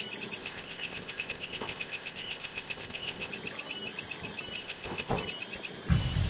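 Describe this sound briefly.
A steady chorus of forest insects with a fast, pulsing high chirp.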